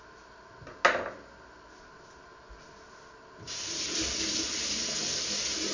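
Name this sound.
water tap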